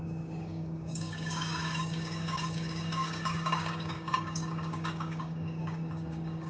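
A slit, peeled hard-boiled egg sizzling and crackling in hot oil in a kadai, starting about a second in as the egg goes into the oil. A steady low hum runs underneath.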